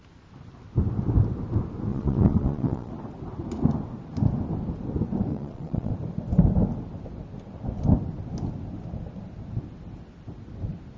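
Thunder rumbling: a rolling crash that starts suddenly about half a second in, then rolls on in uneven swells.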